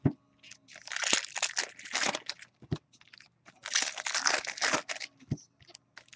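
Baseball cards and their foil pack wrapper being handled. Two spells of rustling and crinkling, each a second or two long, start about a second in and about four seconds in, with a few light clicks between them.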